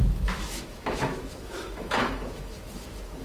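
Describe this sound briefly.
A wooden door being handled.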